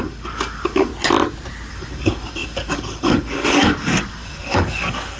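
Cardboard box being opened by hand: its flaps scraping and rubbing in a series of short scrapes, the loudest about a second in and again near three and a half seconds in.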